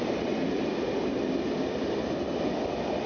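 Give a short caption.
SNCF BB 26000 electric locomotive hauling a loco-hauled TER train of coaches past the platform.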